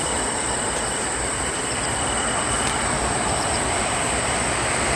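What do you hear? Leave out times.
Crickets calling at night: a steady high trill.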